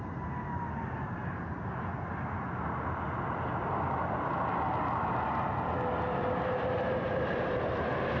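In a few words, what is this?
jet airliner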